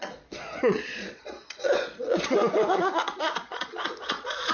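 Men laughing hard, in quick repeated bursts, with a cough about a second in.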